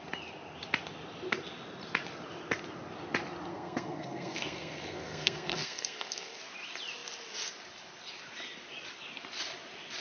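Outdoor ambience with short bird chirps over a steady background hiss, and sharp ticks about every 0.6 s. A low hum underneath cuts off abruptly about six seconds in.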